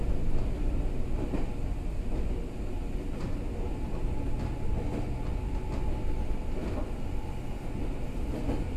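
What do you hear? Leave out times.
Onboard running sound of a Meitetsu 6000 series electric train.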